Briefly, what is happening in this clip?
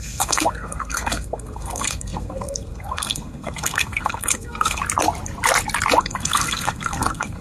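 Water splashing and dripping in a plastic bucket as a hand dunks and scrubs a muddy plastic toy truck.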